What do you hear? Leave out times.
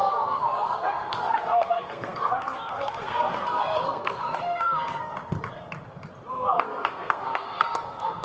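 Overlapping shouts of young players and spectators during an indoor futsal game, with sharp knocks of the ball being kicked scattered through.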